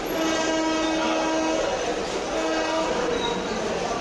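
Train horn blown twice: one long steady blast of about a second and a half, then a short one, over the noise of trains moving through the station.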